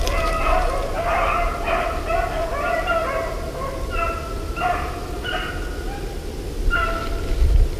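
Beagles baying in short, repeated, overlapping notes while trailing a rabbit, with a brief gap in the middle and a low rumble near the end.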